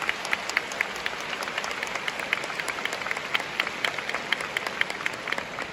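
A large arena crowd applauding: a dense patter of many hand claps over a steady wash, easing slightly near the end.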